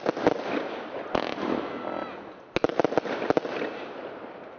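Sky Crafter 'Raging Inferno' firework cake firing: groups of sharp bangs from bursting shells at the start, once about a second in and again around three seconds, each trailed by crackling. The sound fades away near the end as the last stars burn out.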